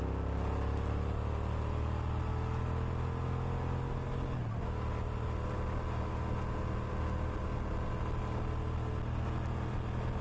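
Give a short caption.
Honda RC51's 90-degree V-twin motorcycle engine running at road speed, its pitch rising and falling with the throttle and changing abruptly several times.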